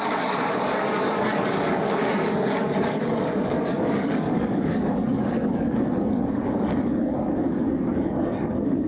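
Loud, steady jet noise of an F-15 fighter's twin turbofan engines on a flyby. The pitch slowly falls and the high hiss thins out as the jet moves away.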